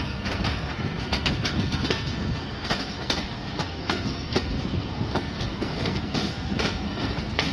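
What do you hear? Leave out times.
Passenger train running, heard from the open side of a moving coach: a steady rumble of wheels on the track with rail-joint clicks.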